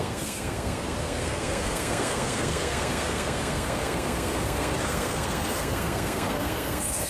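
Auto rack freight cars rolling past slowly, a steady loud rumble of steel wheels on rails, with a faint wheel squeal late on.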